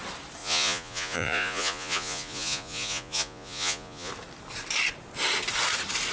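Pages of a paper notebook being leafed through and handled: a string of short, uneven rustles and scrapes.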